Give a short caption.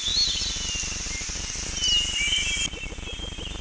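Birds chirping with short, high twittering calls over a steady hiss.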